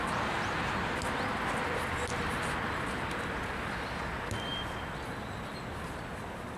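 A futsal ball being kicked on artificial turf: three sharp thuds, the loudest about four and a half seconds in, over a steady outdoor background noise.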